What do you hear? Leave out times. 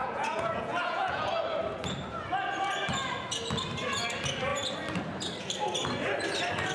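A basketball dribbled on a hardwood gym court, with quick knocks and squeaks, amid indistinct shouting and chatter from players and spectators echoing in a large hall.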